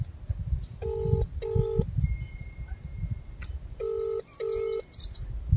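Mobile phone ringback tone heard through the handset: two double rings about three seconds apart, the call ringing and not yet answered. Birds chirp in the background, with a quick run of chirps after the second ring.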